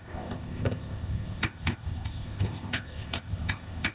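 A metal spatula clinking against a large flat iron tawa (griddle) several times at irregular intervals, sharp metal taps, over a steady low street rumble.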